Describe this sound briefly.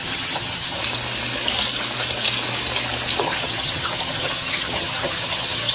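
Flour-coated chicken wings sizzling and crackling in hot vegetable oil in a pot, the frying growing slowly louder as more pieces go in, with a few light clicks.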